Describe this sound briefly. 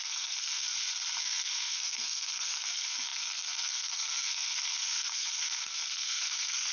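Crabs frying in a hot wok: a steady high sizzle with scattered small crackles.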